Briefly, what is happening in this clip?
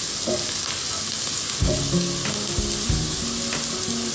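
Oil sizzling as chopped garlic, ginger, green chillies and dried red chillies fry in a nonstick pan, with a silicone spatula stirring and scraping through them and giving scattered light clicks.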